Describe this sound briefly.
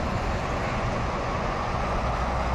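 Steady rumble of vehicle engines and road traffic, with a faint steady hum underneath.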